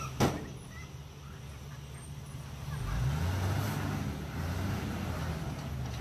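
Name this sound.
diesel engine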